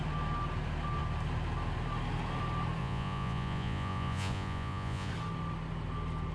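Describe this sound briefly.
Diesel dump truck running and manoeuvring, its back-up alarm beeping steadily throughout.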